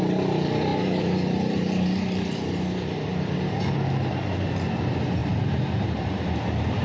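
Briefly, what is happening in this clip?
An engine running steadily, a low hum whose pitch drifts a little.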